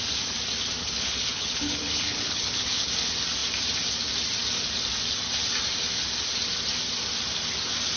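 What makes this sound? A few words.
frying fish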